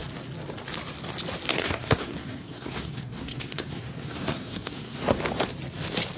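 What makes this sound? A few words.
packing material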